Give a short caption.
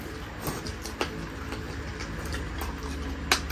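Close-up eating sounds of chicken curry and rice: scattered soft clicks of chewing and mouth noises.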